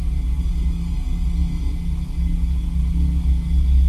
resonance inside a hollow steel gatepost in an isolated yark in telliskivi, tallinn
Tallinn, Estonia, 20 May 2010